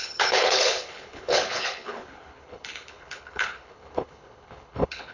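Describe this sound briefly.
Clear plastic wrapping being handled and pulled off a folding wagon's metal frame: scattered crinkles and small clicks.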